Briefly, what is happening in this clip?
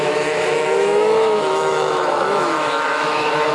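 A pack of 270cc micro sprint race cars running together at high revs, several engine notes overlapping.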